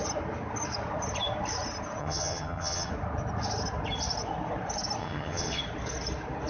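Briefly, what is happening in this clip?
Eurasian tree sparrow nestlings begging in the nest.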